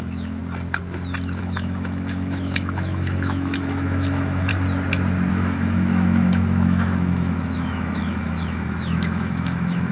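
Close-up eating sounds: chewing, lip smacks and fingers squelching rice and curry gravy, heard as many small clicks, over a steady low drone that drops away about ten seconds in.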